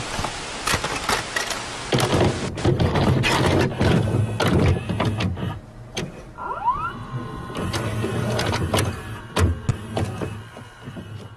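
Videocassette player mechanism loading a tape: a run of mechanical clicks and clunks over a low motor whir, with a short rising whine about six and a half seconds in.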